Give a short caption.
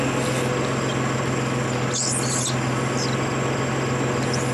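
Car running with its new Michelin Endurance XT wiper blades sweeping a wet windshield, a steady hum with a little squeak from the blades.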